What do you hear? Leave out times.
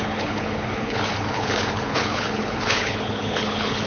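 Steady electric motor hum from a household appliance.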